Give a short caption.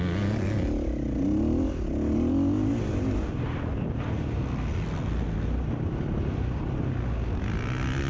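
Dirt bike engine running hard, its pitch repeatedly climbing and dropping as the throttle is worked and the gears change.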